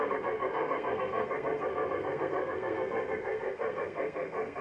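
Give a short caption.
Model Shay geared locomotive running close behind, a loud, steady, fast chuffing.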